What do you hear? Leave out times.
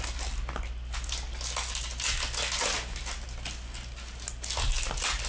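Upper Deck hockey trading cards being handled: faint, irregular clicks and flicks of card stock as cards are leafed through and set onto stacks.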